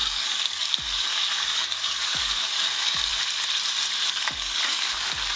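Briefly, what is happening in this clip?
Strips of marinated beef sizzling loudly and steadily in hot oil in a non-stick frying pan on high heat, searing.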